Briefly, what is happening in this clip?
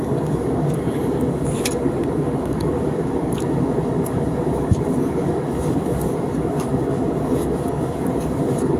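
Steady cabin noise of an airliner in flight: a low, even rush of engines and airflow heard from inside the cabin.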